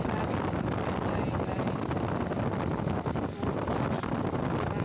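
Steady wind rush buffeting the microphone of a moving motorcycle, mixed with engine and tyre noise.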